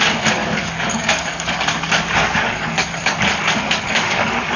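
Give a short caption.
Kobelco excavator's hydraulic rock breaker hammering rock in rapid repeated blows, over the steady drone of the excavator's diesel engine.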